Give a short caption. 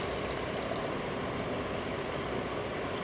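Thick blended fruit juice poured in a stream into a glass mason-jar mug, over a steady background hiss.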